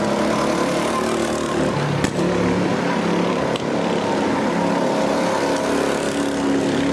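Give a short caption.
Several go-kart engines running at once, their pitches rising and falling as the karts accelerate and slow around the circuit.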